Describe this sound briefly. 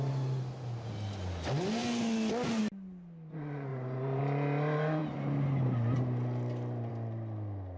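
Honda Civic Type R rally car's engine revving hard at speed.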